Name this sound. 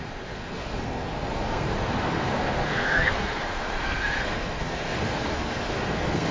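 ocean waves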